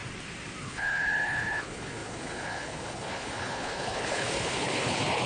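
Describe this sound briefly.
Ocean-surf sound at the opening of a track.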